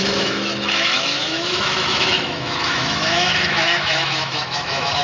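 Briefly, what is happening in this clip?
Drift cars sliding through the corners: engines revving hard, their pitch rising and falling again and again, over a continuous screech of tyres spinning sideways.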